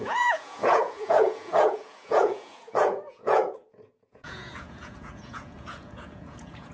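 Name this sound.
dog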